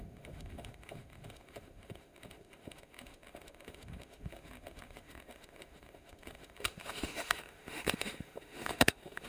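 Running footsteps on a dirt and gravel trail, sped up into a quick, uneven run of crunches and clicks. They grow louder and denser in the second half, with one sharp loud crunch near the end.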